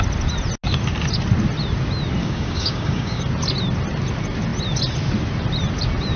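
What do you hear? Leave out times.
Small birds chirping and calling repeatedly with short, slurred notes, over a steady low rumble of outdoor noise.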